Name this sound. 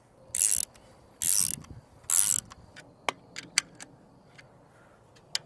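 ratchet driver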